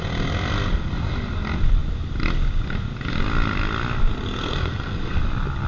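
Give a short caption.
Single-cylinder trail-bike engine, a Honda Tornado bored to 293 cc, running at low revs while riding a rough grassy trail, its note shifting a few times with the throttle. Several sharp knocks and clatter from the bike over bumps.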